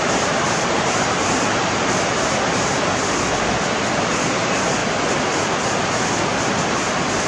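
Steady rushing of running water: an even, unbroken noise with no changes.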